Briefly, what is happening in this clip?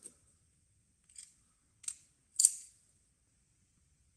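Steel open-ended spanners clinking against an AN4 braided-hose fitting as it is tightened.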